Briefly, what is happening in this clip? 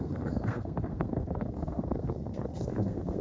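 Gusty wind noise on the phone microphone by a lake.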